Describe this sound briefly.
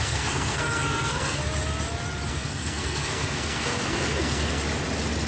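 Steady low rumble of vehicle engines.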